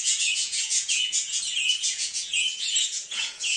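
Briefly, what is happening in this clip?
A flock of budgerigars chattering continuously, many short, quick chirps and warbles overlapping.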